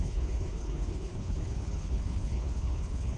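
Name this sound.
machinery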